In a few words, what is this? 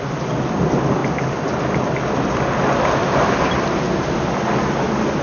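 rainstorm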